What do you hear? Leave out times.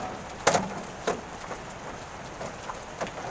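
Irregular clinks and knocks of steel reinforcing bars being handled and bent into place, over a steady background hiss.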